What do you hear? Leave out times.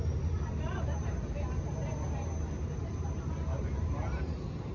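Steady low rumble of a passenger ferryboat's engine under the chatter of passengers on deck.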